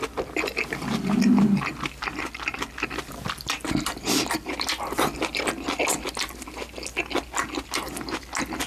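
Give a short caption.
Close-miked chewing of spicy beef small-intestine hot pot with noodles.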